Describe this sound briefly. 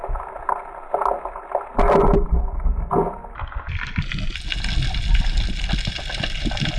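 Water noise picked up by a camera on a freediving spearfishing dive: a steady crackly wash.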